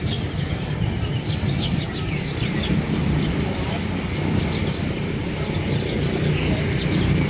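Many small birds chirping over steady low outdoor background noise.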